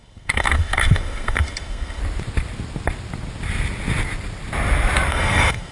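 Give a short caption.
Snowboard sliding and scraping over packed snow.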